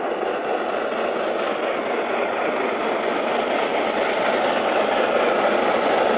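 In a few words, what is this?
steam train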